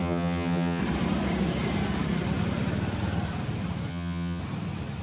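Low steady rumble of vehicle traffic, fading a little toward the end.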